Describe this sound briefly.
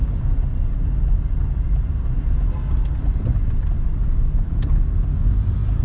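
Steady low rumble of a car's engine and tyres heard from inside the cabin while driving through city streets, with a couple of faint clicks.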